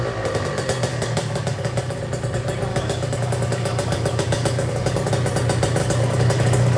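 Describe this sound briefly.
Kawasaki Ninja 150 SS two-stroke single-cylinder engine running through a freshly fitted TOSH TEC aftermarket exhaust.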